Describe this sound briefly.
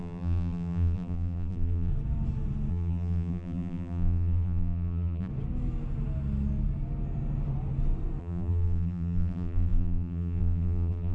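Cat 323F excavator heard from inside the cab while digging: the diesel engine runs steadily under load, with a whine that rises and falls in pitch over and over as the boom and bucket work.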